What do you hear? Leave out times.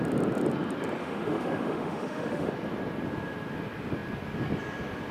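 Belgian NMBS/SNCB M6 double-deck push-pull train rolling slowly into the platform, a steady rumble.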